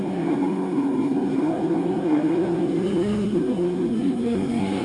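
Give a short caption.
Corvette C6 sports sedan race car's V8 engine at full racing load: the note climbs through the revs and drops sharply at each of several gear changes, with longer falling stretches as the car slows for corners.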